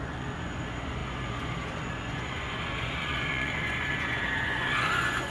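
Whine of a Traxxas Rustler RC stadium truck's electric motor and gears as it drives on the track, growing louder in the second half and loudest about four and a half seconds in, over a steady low hum.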